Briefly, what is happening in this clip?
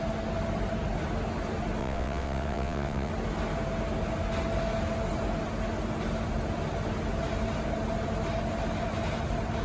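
Cabin noise of a Scania K230UB single-decker bus under way: the five-cylinder diesel and road noise make a steady low rumble, with a steady whine held over it.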